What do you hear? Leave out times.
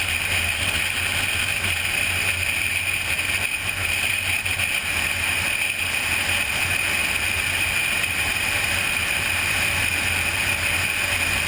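Steady wind and road noise of a car cruising down a highway, picked up by a GoPro camera mounted on the car's hood.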